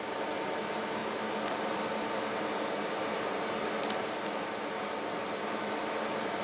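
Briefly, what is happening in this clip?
Vacuum cleaner running steadily with a constant motor whine, dipping slightly in level a couple of times.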